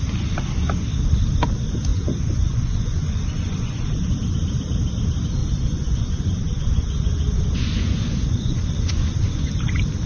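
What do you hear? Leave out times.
Open-air river ambience: a steady low rumble with a thin, steady high insect drone.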